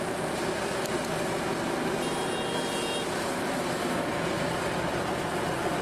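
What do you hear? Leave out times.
Heavy diesel machinery running steadily as a Liebherr 974B excavator loads articulated dump trucks.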